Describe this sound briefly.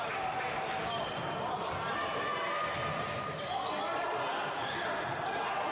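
Futsal match in a reverberant sports hall.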